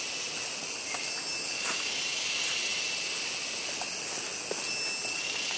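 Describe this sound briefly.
Rainforest insect chorus: a steady high-pitched buzzing drone.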